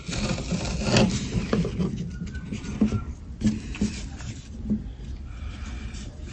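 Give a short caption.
Kitchen knife cutting peeled hard green bananas into fry strips on a wooden cutting board: irregular scraping cuts with an occasional sharp tap of the blade on the board.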